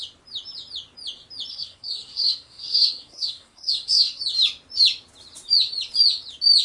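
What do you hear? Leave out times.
Black Australorp chicks peeping continuously.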